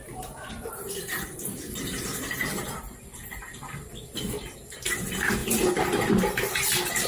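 Water running from a bathroom tap into a small sink, with splashing as a toothbrush is rinsed and then as water is cupped in the hands and splashed on the face. Faint at first, louder from about four and a half seconds in.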